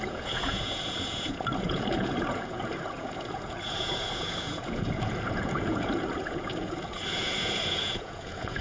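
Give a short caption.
Scuba diver breathing through a regulator, heard underwater through a GoPro's housing.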